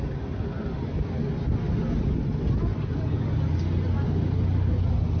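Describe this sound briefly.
W-class electric tram running along street track.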